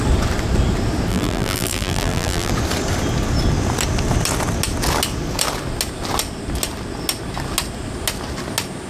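A metal tent peg being struck with a hammer at the base of a tent, about a dozen sharp, evenly spaced strikes roughly two a second, starting about halfway through.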